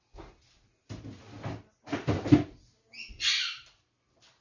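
African grey parrot giving a few short, harsh squawks, then a whistled call with a bending pitch about three seconds in.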